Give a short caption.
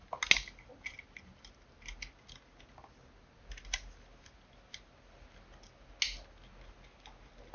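Handling sounds of a plastic wall switch panel being wired with a screwdriver: scattered small clicks, taps and plastic knocks.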